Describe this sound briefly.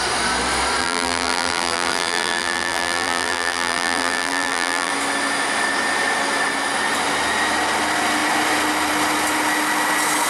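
Class 158 diesel multiple unit pulling away, its engines and transmission whining with a pitch that rises slowly as it gathers speed past.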